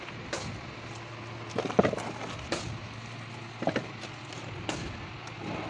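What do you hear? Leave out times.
Low steady hum with scattered sharp clicks and knocks, about six in all.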